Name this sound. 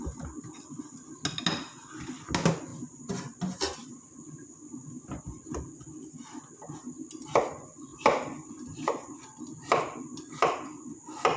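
knocking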